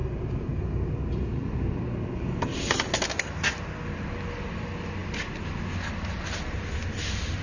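Steady low vehicle rumble. A quick run of sharp metallic clicks comes about two and a half seconds in, and a few single clicks follow.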